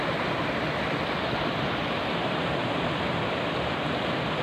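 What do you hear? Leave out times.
River water pouring over rocks in a small waterfall, a steady, full rushing noise.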